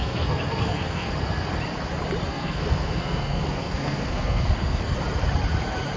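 Water sloshing and dripping as a cast net is gathered in and drawn up out of shallow water, over a steady low rumble of wind on the microphone.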